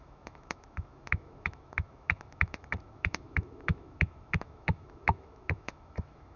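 Axe chopping into a small piece of wood on a log chopping block: a run of evenly spaced knocks, about three a second, starting about half a second in and stopping near the end.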